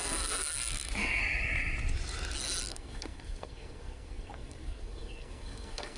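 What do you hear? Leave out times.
Spinning reel being cranked in short spells as a hooked carp is played in to the bank.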